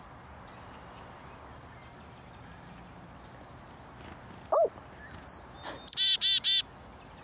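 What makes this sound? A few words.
chickadee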